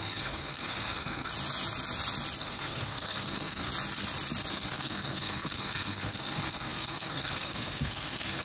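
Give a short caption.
Onion and crab sticks sizzling in a frying pan, with the scrape and clicks of a wooden spatula turning them.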